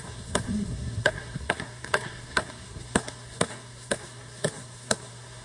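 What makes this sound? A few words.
pounding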